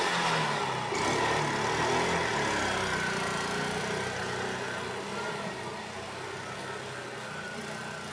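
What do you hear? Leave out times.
Motor tricycle taxi (keke) engine pulling away under throttle, getting gradually quieter as it drives off.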